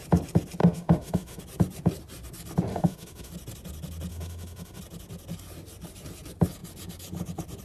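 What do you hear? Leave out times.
Hand rubbing and scraping on the metal parts of a Yamaha TTR125 cylinder head, broken by a few sharp knocks and clatters of parts or tools set down.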